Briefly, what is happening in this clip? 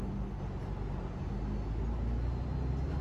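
Interior of an Alexander Dennis Enviro500 Euro 5 double-decker bus running, heard from the lower deck.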